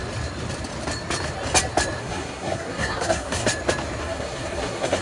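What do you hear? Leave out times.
Carriage of a 15-inch-gauge railway running along the track: a steady low rumble broken by irregular clicks of the wheels over the rail joints.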